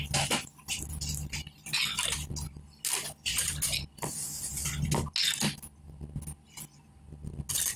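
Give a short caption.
Irregular clicks and rattles of a cordless phone base being taken apart by hand: its plastic housing and circuit boards knocking and scraping as they are lifted out and set down.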